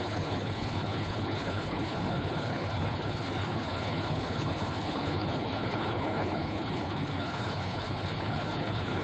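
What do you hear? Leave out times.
Boeing 747-400 Freighter's jet engines running at taxi power: a steady jet rumble with a thin high whine.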